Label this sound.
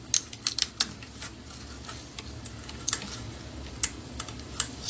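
handling noise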